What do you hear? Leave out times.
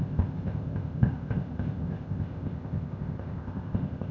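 Freight train of railway tank cars rolling past, a steady low rumble of steel wheels on the rails.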